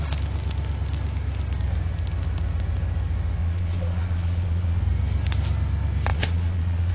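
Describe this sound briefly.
A 4x4 vehicle's engine running steadily as a low rumble, growing a little louder, with two sharp clicks late on.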